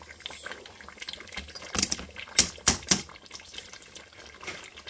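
Tomato-pepper stew bubbling and crackling in a steel pot with washed rice just added. A few sharp knocks on the pot come about two to three seconds in.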